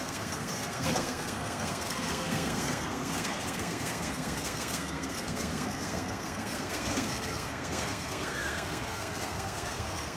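Elevated-rail kiddie ride car rolling along its steel track, a steady rolling rumble with a few light clacks.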